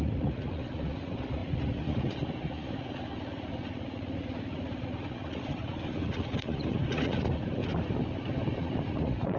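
A vehicle's engine running at a steady low pitch as it travels along, with wind buffeting the microphone. The buffeting grows loud near the end.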